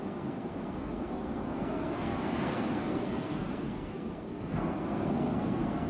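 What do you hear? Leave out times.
Ocean surf and wind, fading in from silence and rising and falling in slow swells.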